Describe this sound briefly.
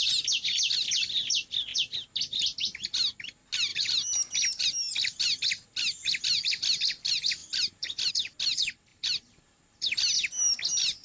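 Bar-winged prinia (ciblek) singing.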